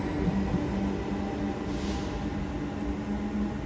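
Passenger train at a station platform, its machinery running with a steady low hum of held tones over a rumble.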